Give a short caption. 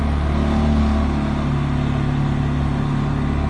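CFMOTO CFORCE 600 ATV's single-cylinder, liquid-cooled four-valve engine running at low riding speed, its pitch rising and falling a little with the throttle.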